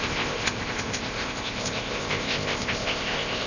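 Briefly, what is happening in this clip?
Pet grooming blow dryer running steadily, a continuous rush of air with motor hum as its nozzle blows over a freshly bathed cat's fur.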